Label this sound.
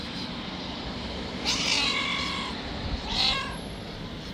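cat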